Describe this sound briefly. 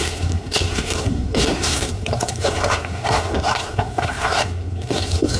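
Ingredients tipped into a stainless pressure cooker, with scattered clinks and knocks of a steel bowl and wooden spoon against the pot.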